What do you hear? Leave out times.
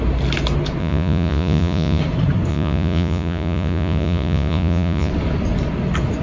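A person eating rice and grilled pork with his fingers and chewing, with a few short clicks and crunches. A steady low rumble runs under it.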